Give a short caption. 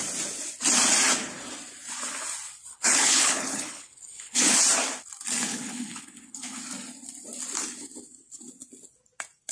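Dry, dusty moulded dirt being crushed and crumbled by hand: gritty crunching and crackling in bursts, with short pauses between them.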